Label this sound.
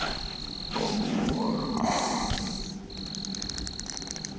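cricket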